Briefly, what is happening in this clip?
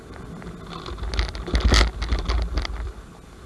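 Electric scooter riding over a rough, wet dirt track: tyres scraping and rattling over the ground.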